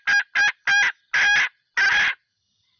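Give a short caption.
Female junglefowl cackling ('kekkek' calls), the call a hen uses to draw a male.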